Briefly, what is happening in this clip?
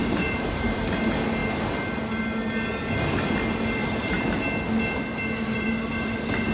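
Freight cars rolling past a grade crossing, wheels clattering over the rails, with the crossing bell ringing steadily.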